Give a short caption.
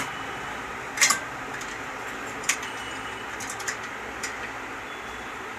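Scattered sharp metallic clicks and taps from a wrench tightening a nut on the treadle rod at the flywheel hub of an iron sewing-machine stand, over a steady background hum.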